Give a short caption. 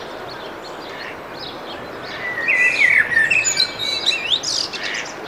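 Mallard ducklings peeping in bursts of quick, high chirps, several times over.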